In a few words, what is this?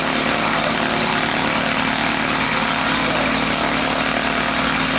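aircraft engine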